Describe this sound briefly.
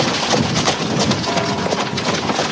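A single horse pulling a buggy, its hooves clip-clopping at a trot on a dirt street.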